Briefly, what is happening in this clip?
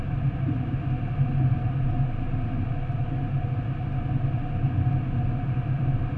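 Steady low rumble of a car driving at speed through a road tunnel, heard from inside the cabin: tyre and engine noise that stays even throughout, with no distinct events.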